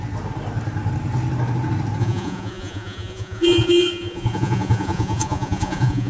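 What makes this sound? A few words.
motor vehicle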